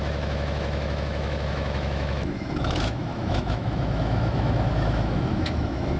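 BMP-2 infantry fighting vehicle's diesel engine idling steadily. About two and a half seconds in, the sound changes to a rougher engine noise with a few sharp metal clanks.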